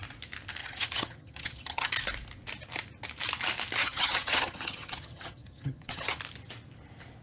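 Trading-card pack wrapper being torn open and crinkled by hand: a run of crackly tearing and crinkling rustles, loudest in the middle, fading out near the end.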